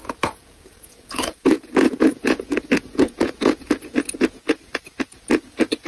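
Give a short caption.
Wet, sticky chewing and biting of a mouthful of soft yellow clay paste: fast runs of short wet clicks and smacks that come in clusters.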